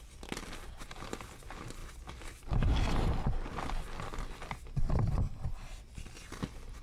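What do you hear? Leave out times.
Reformed gym chalk and cornstarch blocks being crushed and crumbled by hand in a plastic tub: dry, crunchy crumbling and gritty rustling of the powder and chunks.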